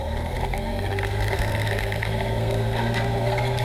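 Polaris RZR side-by-side's engine running at a steady pitch, picking up slightly about a second in, heard from inside the open cab while driving a rough dirt trail. Short rattles and knocks from the chassis and cab over the bumps come through.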